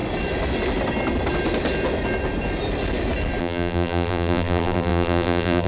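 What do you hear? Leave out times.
Long freight train of tank cars and gondolas rolling past at a level crossing: a steady rumble of wheels on rail with scattered clicks as wheels cross the rail joints. A crossing bell rings over it in steady high tones.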